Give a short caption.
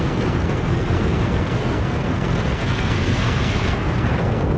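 Honda motorcycle engine pulling with a slowly rising pitch.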